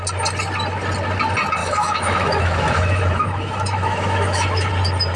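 Small crawler dozer's engine running with a steady low drone while its steel tracks and blade work through broken rock and soil, giving many sharp clicks and knocks.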